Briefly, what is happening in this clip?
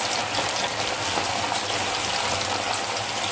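Marinated chicken pieces deep-frying in hot oil in a kadai: a loud, steady sizzle and crackle that starts suddenly as the pieces go in and eases a little over time.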